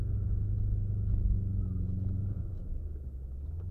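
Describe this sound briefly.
Subaru boxer engine pulling hard on a wet track.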